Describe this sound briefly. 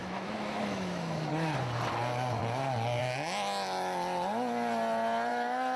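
Two rally cars going flat out on a tarmac stage, one after the other. First a Peugeot 206 approaches and passes, its engine pitch climbing and dropping through gear changes.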